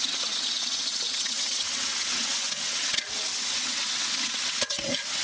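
Sliced onions sizzling in hot oil in a large metal pot, a steady frying hiss, as a slotted steel ladle stirs them; the ladle knocks against the pot twice in the second half.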